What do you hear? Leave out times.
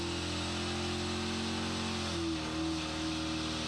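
Car engine held at high revs during a burnout, cutting in suddenly.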